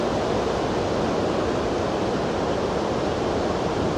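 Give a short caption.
Fast shallow river water rushing over stones in a steady, even rush.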